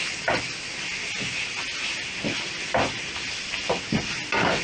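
Mushrooms, broccoli and shell pasta sizzling in bacon fat in a frying pan while a wooden spatula stirs them, with a few short scrapes of the spatula, the loudest about three and four and a half seconds in.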